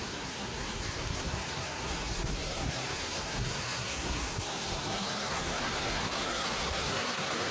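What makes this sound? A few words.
stream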